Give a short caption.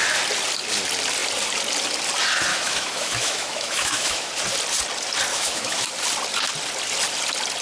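Water trickling and running from aerated live-fish tanks.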